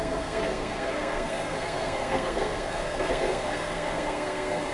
on the train munich to zurich, near memmingen
recorded june 7, 2008. - project: "hasenbrot - a private sound diary"